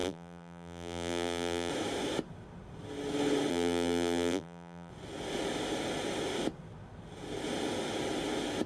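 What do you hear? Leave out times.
Home-built RDA5807M FM receiver giving out a steady radio static hiss between stations.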